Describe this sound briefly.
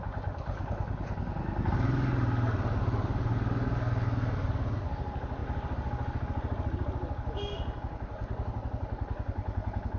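Royal Enfield Himalayan 411's single-cylinder engine running while the bike is ridden, a steady rapid thumping under way.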